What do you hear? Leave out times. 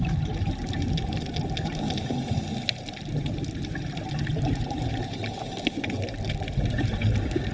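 Scuba regulator breathing heard underwater.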